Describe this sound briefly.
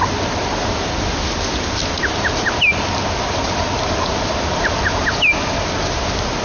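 A wild animal calling at dusk: a couple of quick clicks.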